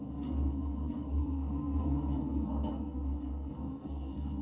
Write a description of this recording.
Wind in an antenna slams the line. Recorded with a mono contact microphone.